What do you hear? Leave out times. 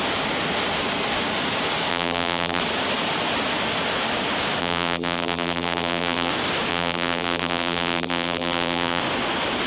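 Ocean surf washing onto a sandy, rocky beach: a steady, even rush of noise with no single wave break standing out.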